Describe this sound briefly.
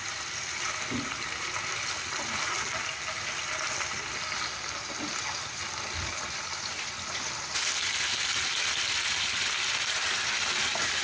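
Small chicken pieces sizzling in sunflower oil in a non-stick frying pan, with light scraping and clicks as a wooden spatula stirs and turns them.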